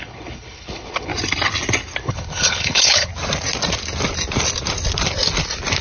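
Bare hands scraping and digging through dry, gravelly dirt: soil crunching and small stones clicking, with a louder scrape about two and a half seconds in.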